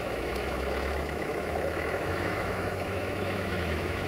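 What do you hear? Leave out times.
Diesel engine of an approaching GM diesel-electric locomotive, heard from a distance as a low, steady rumble.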